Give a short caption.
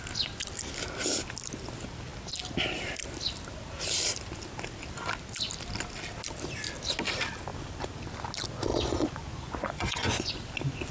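A person biting and chewing pieces of boiled fish, with irregular wet clicks, smacks and crunches.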